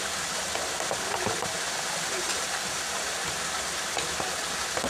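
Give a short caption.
Ice axe and crampon strikes on waterfall ice: about a dozen sharp, irregular knocks.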